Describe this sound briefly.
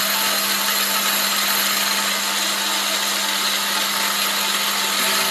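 Milling machine spindle running with an end mill cutting a brass workpiece.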